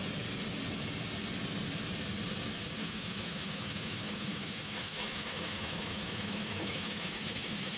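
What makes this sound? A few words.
steam locomotive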